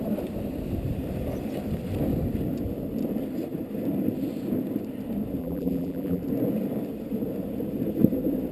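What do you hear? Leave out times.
Dogsled moving along a packed snow trail behind a husky team: the steady, low rushing and scraping of the sled over the snow.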